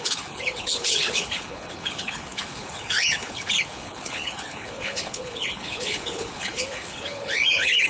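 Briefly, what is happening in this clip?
Budgerigars and cockatiels chirping and warbling, with wings flapping as the birds flutter on and off the feeding cup.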